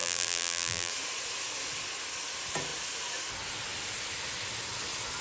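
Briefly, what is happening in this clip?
Sliced onions and cabbage sizzling hard in a hot oiled pan as they char for a wok-like flavour, stirred with metal tongs, with a few light knocks of the tongs against the pan.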